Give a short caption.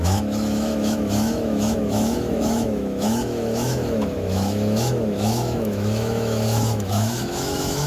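Modified off-road 4x4's engine revving hard under load as it crawls up a steep rocky bank, the revs rising and falling unevenly, with scattered sharp knocks.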